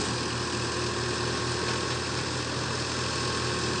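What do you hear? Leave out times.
Ford 3600 tractor's diesel engine running steadily under load, driving a rice thresher through its PTO shaft, with the thresher's steady noise mixed in.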